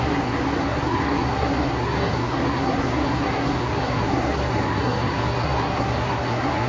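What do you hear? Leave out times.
Ship's engine room machinery running.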